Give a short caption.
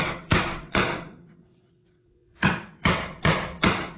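A chisel being struck to chop a mortise in a pine table leg: seven quick groups of three to five sharp blows, with pauses between groups as the chips are levered out.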